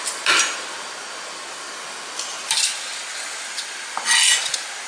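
Kitchen knife cutting notches into a fresh lotus root on a wooden cutting board: a sharp tap of the blade about half a second in, a couple of faint ticks, then a crisp slicing sound lasting about half a second near the end.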